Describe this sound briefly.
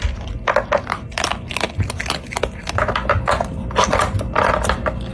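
Hard plastic dog puzzle feeder clattering as a dog noses and pushes its sliding pieces and lift-out pegs to get at the kibble. The sound is a quick, irregular run of clicks and knocks.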